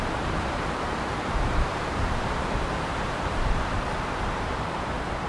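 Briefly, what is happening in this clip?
Steady rushing wind, with low rumbling buffets on the microphone.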